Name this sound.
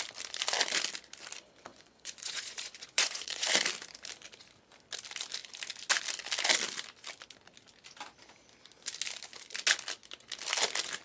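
card pack wrapper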